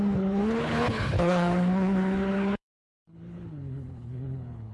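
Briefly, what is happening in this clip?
Rally buggy's engine revving hard as it charges past on a dirt track, the pitch dipping and climbing again and again with throttle and gear changes.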